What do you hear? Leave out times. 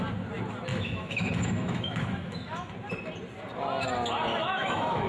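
A basketball being dribbled and bouncing on a hardwood gym floor during play.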